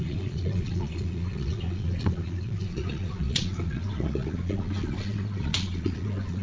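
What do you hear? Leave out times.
Water trickling and dripping from a paludarium's waterfall feature.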